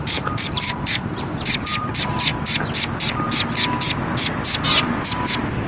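A flock of Eurasian tree sparrows chirping: a rapid, continuous run of short, sharp chirps, about four a second, from several birds at once.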